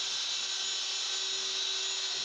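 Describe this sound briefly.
Electric wall-putty sander running steadily as its disc sands a puttied wall, together with the dust-extraction vacuum drawing through its hose. A constant hum with a steady tone and hiss that does not change.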